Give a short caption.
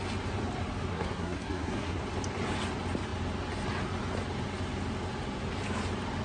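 Hands squishing and turning spice-coated raw chicken pieces in a plastic bowl.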